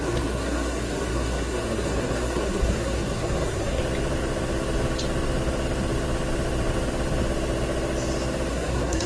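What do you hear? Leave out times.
Steady mechanical hum of background room noise, holding several fixed pitches, with a few brief, faint clicks scattered through it.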